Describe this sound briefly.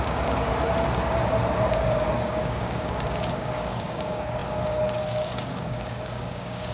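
Whole quails grilling on a wire grate over charcoal: a steady sizzle and crackle with scattered sharp pops.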